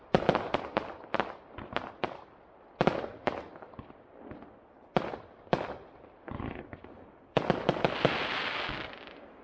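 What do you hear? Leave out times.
Aerial fireworks display.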